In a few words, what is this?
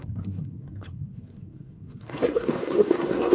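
truck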